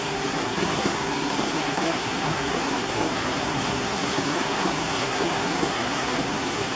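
A mountain river in flash flood, its swollen, silt-laden water rushing steadily and loudly.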